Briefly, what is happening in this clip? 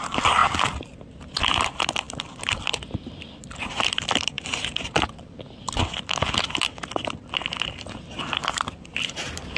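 A person eating a macaron close to the microphone.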